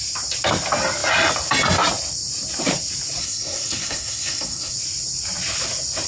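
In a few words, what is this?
fruit bunches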